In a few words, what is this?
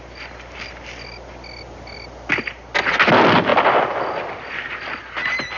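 horse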